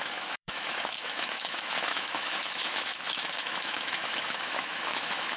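Steady rain falling, with many sharp drop ticks through it. The sound cuts out for an instant about half a second in.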